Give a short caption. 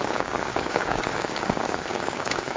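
Heavy rain falling steadily: a dense, even hiss of drops striking surfaces, with faint individual drop ticks through it.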